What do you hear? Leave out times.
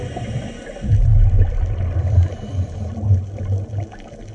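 Scuba breathing through a regulator underwater: a hiss on each inhale.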